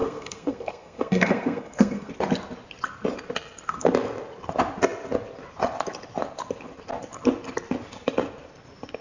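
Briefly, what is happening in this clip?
Close-up crunching as pieces of a baked clay piggy bank (gullak) are bitten off and chewed.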